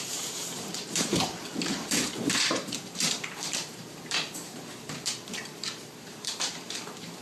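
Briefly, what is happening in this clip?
Pets moving about.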